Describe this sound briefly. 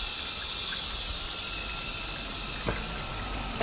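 Mountain spring water trickling and splashing down a rock face: a steady, even hiss.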